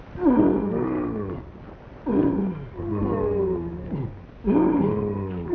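Loud, long cries repeated three times, each falling in pitch.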